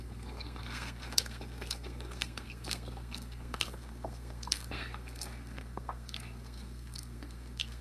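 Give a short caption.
Close-miked chewing and biting of fried chicken nuggets and a biscuit: scattered soft crunches and wet mouth clicks, with a few louder smacks standing out. A steady low hum runs underneath.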